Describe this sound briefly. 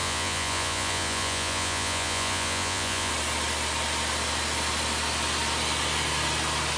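Diesel engine of a 1994 Ingersoll-Rand T3W truck-mounted drill rig running steadily at constant speed, driving the hydraulics as the mast is raised, with a steady hiss over it.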